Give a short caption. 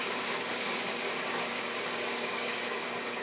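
Benchtop drill press running and boring a hole into a section of birch log.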